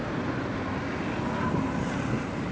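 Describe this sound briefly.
Steady rumble of wind on the microphone, with waves washing.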